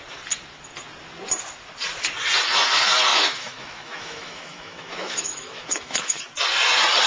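A Chihuahua and a Siamese cat scuffling in a play-fight: two rustling bursts, each about a second long, one about two and a half seconds in and one near the end, with light scattered clicks between them.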